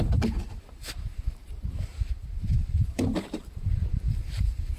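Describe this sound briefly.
Two puppies play-fighting: scuffling with several sharp clicks.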